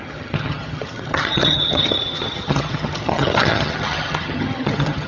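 Futsal ball being kicked and bouncing on a hard indoor court: a string of sharp, irregular thuds and smacks, with the strongest cluster around one and a half seconds in and again past three seconds, amid scuffing footsteps.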